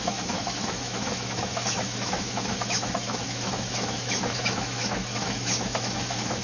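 Motorized treadmill running at about 6 miles an hour: a steady motor hum and belt hiss, with scattered footfalls landing on the moving belt.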